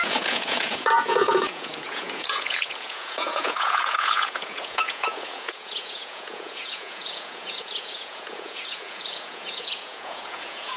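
Short clinks and knocks of dishes and cutlery over the first half, then a quieter stretch with faint bird chirps repeating.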